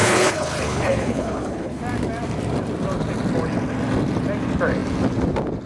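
Drag car engine at full throttle off the starting line, cut back sharply about half a second in. It then runs on at light throttle as the car cruises away down the strip.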